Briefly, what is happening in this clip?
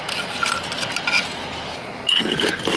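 Small lumps of charcoal clinking and scraping as they are scooped out of a glass jar and pushed into the brass firebox of a live-steam model locomotive with a thin metal rod.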